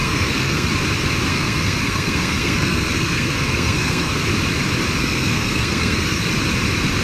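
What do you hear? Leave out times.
Steady rushing of a small waterfall pouring down a rock face, running high after heavy autumn rains.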